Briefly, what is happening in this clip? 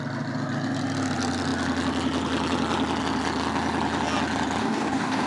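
A vintage panel truck's engine revving through a burnout.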